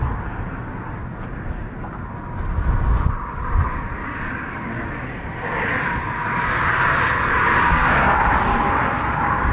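Road traffic noise that swells from about halfway through as a vehicle approaches and passes, over wind gusting on the microphone in the first few seconds.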